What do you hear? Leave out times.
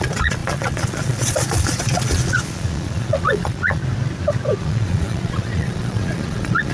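Grey francolin foraging, giving faint, scattered short soft notes over a quiet field background.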